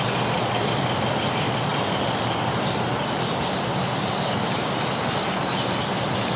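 Insects, chiefly crickets, keeping up a faint, steady high-pitched chorus.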